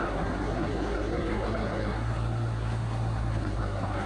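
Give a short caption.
Diesel engines of heavy earthmoving machinery, a bulldozer and dump trucks, running with a deep steady rumble, their engine pitch rising and falling repeatedly as they work.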